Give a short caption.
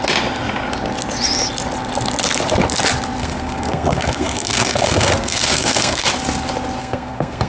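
Plastic shrink-wrap crinkling and tearing as it is pulled off a cardboard trading-card box, in irregular crackly bursts.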